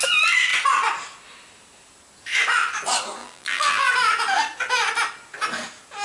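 Baby laughing in repeated bursts of giggles, stopping for about a second before starting again, with a short high squeal near the end.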